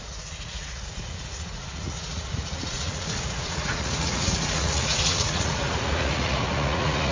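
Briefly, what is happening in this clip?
A passenger train hauled by steam locomotive 3801, an NSW C38-class Pacific, approaches and passes.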